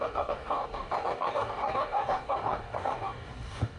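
Coloured pencil scribbling back and forth on paper, shading in a drawing, with about four to five quick strokes a second. The scribbling stops about three seconds in, and a single knock follows near the end.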